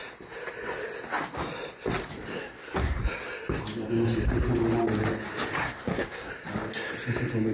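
Irregular footsteps and scrapes on loose stone as people clamber over fallen rock debris in a quarry tunnel, with faint, indistinct voices in the middle and near the end.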